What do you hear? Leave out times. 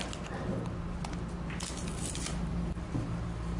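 Paper and card sleeves and the plastic film of a screen protector kit being handled by hand: irregular rustles and light clicks.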